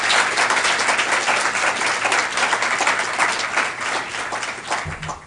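An audience applauding with many hands clapping at the end of a talk. The applause dies away and cuts off just before the end.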